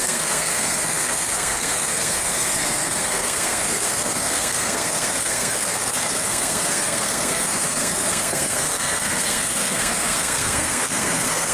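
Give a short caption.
Heavy tropical-storm rain falling steadily, a constant even hiss of rain on roofs and a flooded street.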